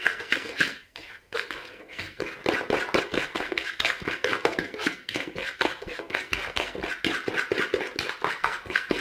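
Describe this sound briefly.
Eggs and sugar beaten by hand with a whisk in a bowl: fast, steady tapping strokes against the bowl.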